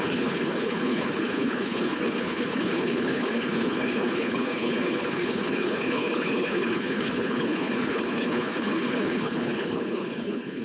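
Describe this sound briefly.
Roborock S7 MaxV's self-emptying dock running its suction motor loudly and steadily, pulling the dust out of the robot's bin into the dock's bag.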